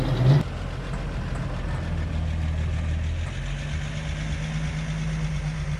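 Engine of an early-1950s Chevrolet station wagon running at low speed as the car rolls slowly past, a steady low drone. Under half a second in, a louder engine sound from the shot before cuts off abruptly.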